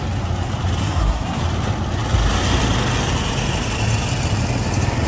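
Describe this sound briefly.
Busy street traffic: auto-rickshaw and motorcycle engines running and passing under a steady low rumble.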